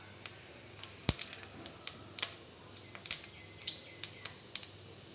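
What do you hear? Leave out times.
Mustard seeds popping in hot oil in a steel kadai as they are tempered with urad and chana dal: scattered sharp pops, about a dozen.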